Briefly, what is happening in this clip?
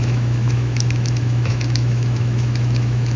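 Budgerigars pecking and cracking seeds at a seed dish: many small, irregular clicks and crackles, over a steady low hum.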